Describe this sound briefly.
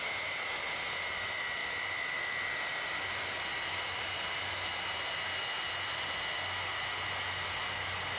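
Jet airliner engines running loud and steady, with a high whine that slowly sinks in pitch.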